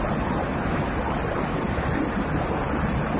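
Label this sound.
waterfall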